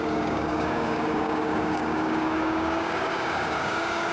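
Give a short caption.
Case 450CT compact track loader's diesel engine running steadily under load, its hum wavering slightly in pitch, as the machine travels on its rubber tracks and pushes a pile of dirt.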